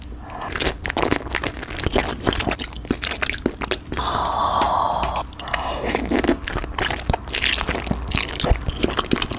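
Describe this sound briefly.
Close-miked chewing of spicy braised chicken and glass noodles: wet, sticky mouth sounds and bites in an irregular stream of small clicks.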